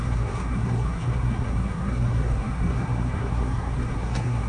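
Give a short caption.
Police dispatch room ambience: a steady low hum.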